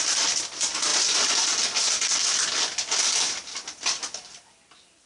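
Plastic bag of shredded cheese crinkling and rustling as it is handled and shaken out over a pan, stopping about four and a half seconds in.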